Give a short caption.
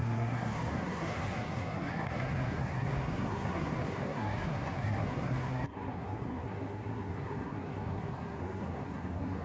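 Steady road traffic from cars passing close by, with wind rushing on the microphone.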